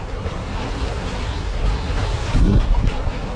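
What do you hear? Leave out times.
Wind buffeting the microphone in a steady low rumble over an even outdoor hiss, while a wet tent rain fly is pulled off and handled, with scattered small knocks and rustles.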